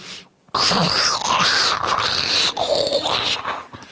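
A man's loud, breathy, drawn-out groan-like vocal sound with no clear pitch. It starts just under a second in and lasts about three seconds.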